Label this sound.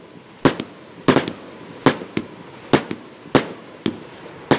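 fireworks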